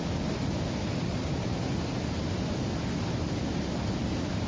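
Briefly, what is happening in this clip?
Steady rushing of a river, one constant even noise with no breaks.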